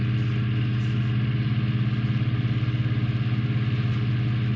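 A steady low mechanical hum, like a small motor running, with a fast even pulse in its loudness.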